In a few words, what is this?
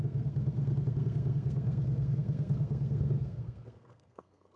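motorcycle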